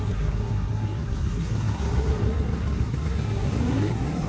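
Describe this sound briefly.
A column of motorcycles riding past one after another at parade pace, many engines running together, with a few bikes revving up as they go by.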